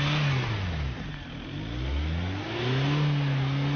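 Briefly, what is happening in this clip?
Citroen C8 minivan's engine revving up and dropping back several times as it struggles to climb a wet grassy slope.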